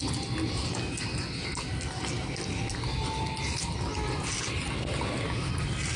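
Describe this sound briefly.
Baby macaques chewing and biting into fruit: faint, irregular wet clicks of chewing.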